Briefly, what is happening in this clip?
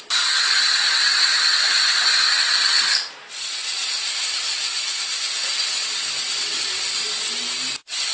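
Spray paint hissing from a spray nozzle, stopping and restarting several times.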